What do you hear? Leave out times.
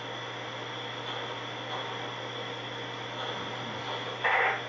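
Standing sounds from a Lionel Santa Fe 3751 model locomotive's sound system while it waits on the track: a steady hiss over a low hum.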